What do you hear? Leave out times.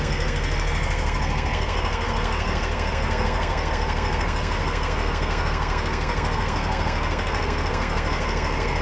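Engine idling steadily.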